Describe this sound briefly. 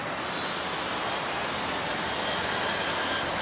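Airbus A320's jet engines spooling up for the takeoff roll.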